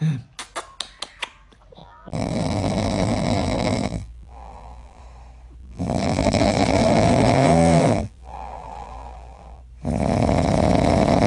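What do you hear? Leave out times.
A French bulldog snoring in its sleep.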